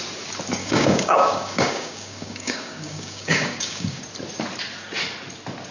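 A dog chasing and biting at its own tail, making a string of short, irregular sounds, the loudest just over a second in.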